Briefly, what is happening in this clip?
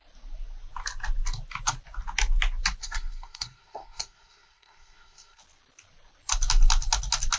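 Typing on a computer keyboard.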